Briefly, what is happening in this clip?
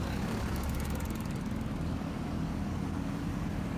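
City bus engine running as the bus pulls slowly away from the stop, over steady road traffic with passing motorbikes and cars.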